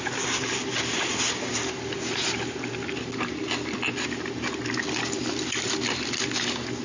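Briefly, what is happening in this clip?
A person chewing and crunching food quietly, with a few light clicks and rustles from handling. A faint steady hum runs underneath.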